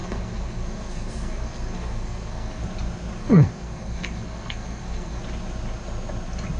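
A man chewing a mouthful of food, faint mouth ticks over a steady low room hum. About three and a half seconds in there is one short vocal sound that falls in pitch.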